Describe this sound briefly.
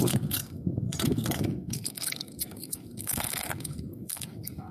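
Irregular clicks, scrapes and crunches of a knife blade and fingers against rough coral rock and sea snail shells as the snails are prised off.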